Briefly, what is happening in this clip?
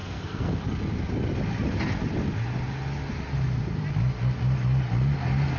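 Off-road jeep engine revving hard and dropping back, over and over, as it climbs a dirt track.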